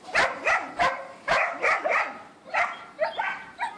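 A dog barking over and over in short, sharp barks, about three a second.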